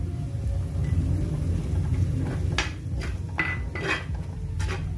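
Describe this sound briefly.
Masala of chilli powder, onions and green chillies frying in oil in a black stone pot, a low steady sizzle.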